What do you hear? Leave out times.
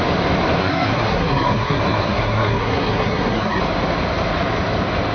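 Diesel engine of an M41 class diesel-hydraulic locomotive running close by, a steady low throb.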